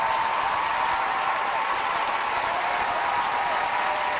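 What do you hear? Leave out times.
Large studio audience applauding and cheering.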